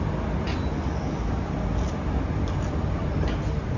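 Steady low rumble of outdoor street background noise, with a few faint clicks.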